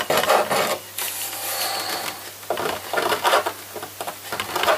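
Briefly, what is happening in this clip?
Handling noises: irregular soft rustling and light clicks as small plastic figures and parts are picked up and set in place by hand.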